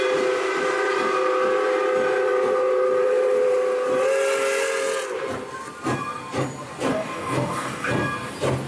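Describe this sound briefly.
Steam locomotive's chime whistle blowing three long blasts, several notes sounding together.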